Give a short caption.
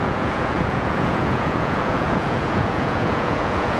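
Steady roar of heavy motorway traffic.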